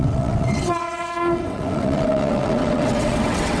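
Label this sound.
freight train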